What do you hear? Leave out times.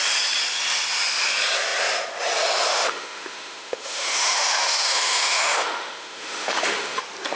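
Metal spatula scraping along joint tape bedded in jointing plaster on plasterboard, pressing the tape down to squeeze out excess plaster and air on the first coat.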